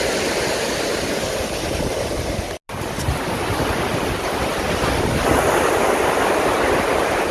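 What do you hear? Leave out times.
Ocean surf breaking and washing up a sandy beach, a steady rushing wash, with wind buffeting the microphone in low rumbles.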